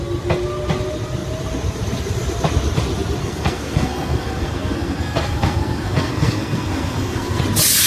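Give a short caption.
Red Meitetsu electric commuter train pulling away: its traction motors whine, rising in pitch as it accelerates, and the wheels clack over rail joints.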